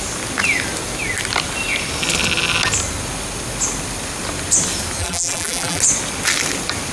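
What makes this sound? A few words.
birds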